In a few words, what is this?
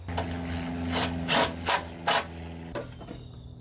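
power drill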